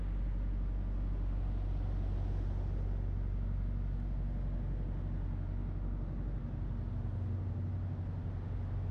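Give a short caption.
Road traffic on a wet road: a red double-decker bus's diesel engine running close by, under a steady low drone, with tyres hissing on the wet tarmac as vehicles pass.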